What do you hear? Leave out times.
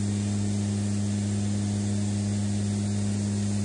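Cabin noise of a WC-130J Hercules in flight: the steady drone of its turboprop engines and propellers, a loud low hum with two strong deep tones under a hiss of airflow.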